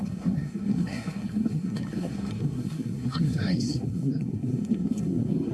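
Wind buffeting an outdoor microphone: a steady low rumble, with faint voices in the background.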